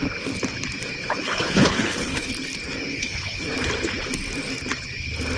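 Baitcasting reel being cranked while a fish is fought in, with faint irregular clicks and handling noise. A steady high insect trill runs underneath.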